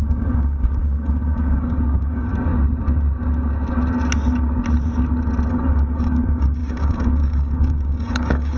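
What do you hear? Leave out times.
Steady low rumble of wind and tyre-on-asphalt road noise picked up by a handlebar-mounted camera on a moving bicycle, with a few brief knocks and rattles from the bike over bumps.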